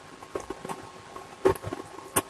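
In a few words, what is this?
kitchen utensils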